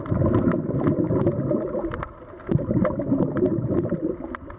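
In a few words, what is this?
scuba bubbles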